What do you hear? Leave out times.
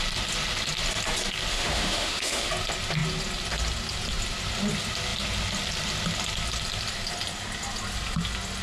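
Chopped onions sizzling in hot oil in a metal pot.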